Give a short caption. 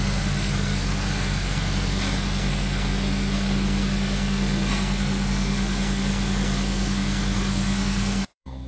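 Rotary floor buffer running steadily, its motor humming while the black stripping pad scrubs unglazed tile wet with acid cleaner.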